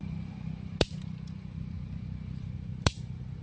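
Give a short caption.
Twigs and a paper wrapper catching fire in a brick wood-fired stove: a few sharp cracks and pops.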